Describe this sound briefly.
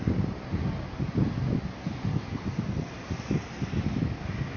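Steady outdoor background noise: wind buffeting the microphone over a low engine hum, with no one speaking.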